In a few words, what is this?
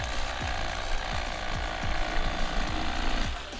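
electric knife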